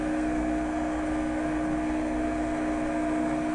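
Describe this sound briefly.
A steady mechanical hum with a constant low tone and a fainter higher one.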